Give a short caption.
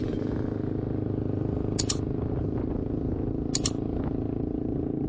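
An engine running steadily at an even speed.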